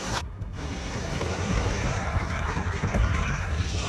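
Steady rushing of floodwater flowing across a road, after a brief drop-out about half a second in.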